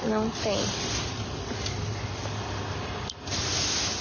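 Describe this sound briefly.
Plastic trash bags rustling and crinkling as they are pushed and handled, under a steady low hum from a running shredding machine.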